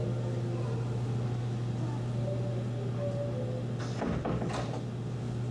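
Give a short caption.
Steady low room hum.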